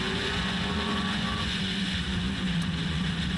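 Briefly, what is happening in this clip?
Dodge Neon race car's four-cylinder engine under racing load.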